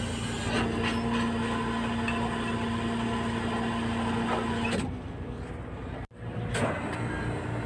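Fishing boat's engine and deck machinery running with a steady hum, with a few sharp knocks. The sound drops out briefly about five and a half seconds in and then resumes.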